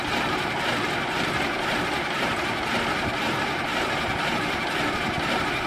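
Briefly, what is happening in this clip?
The 1938 Fageol logging truck's engine running, loud and steady.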